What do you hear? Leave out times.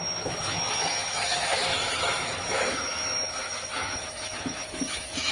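A cleaning machine's motor running steadily, a loud hiss with a high, steady whine, as the car's dusty interior is cleaned.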